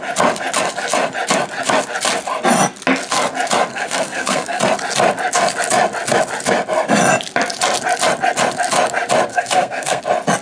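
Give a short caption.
Knife chopping scallions on a wooden cutting board.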